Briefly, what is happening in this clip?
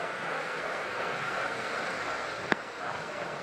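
Model electric trains running on the layout's track: a steady rolling rumble and whir.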